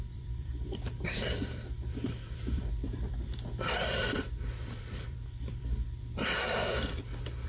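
Hands twisting a wire nut onto electrical wires, faint rustling and small clicks, over a steady low hum. Twice, about three and a half seconds in and again about six and a half seconds in, a louder breath out.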